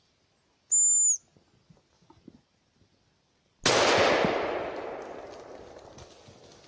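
A single high, thin whistle about a second in, like the call of a hazel grouse. Then one loud gunshot about three and a half seconds in, its echo dying away over about three seconds.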